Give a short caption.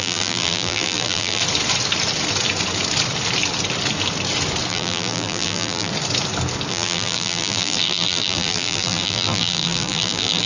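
Egg-and-cocoa-soaked bread slices sizzling in hot desi ghee on a flat iron tawa.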